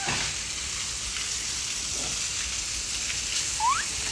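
Steady outdoor background hiss, with one short rising chirp near the end.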